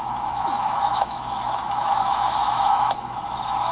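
Birds chirping in short high calls over a steady noise, with a few sharp clicks where the recording cuts.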